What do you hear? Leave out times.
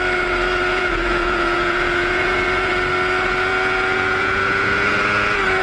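600cc racing motorcycle engine running hard at high revs.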